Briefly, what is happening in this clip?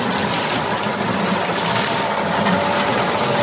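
Water pouring and splashing steadily onto the buckets of a homemade water wheel as it turns its chain-and-sprocket drive.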